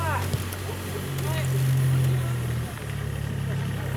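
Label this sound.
shouting players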